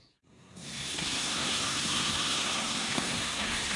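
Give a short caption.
Birds singing.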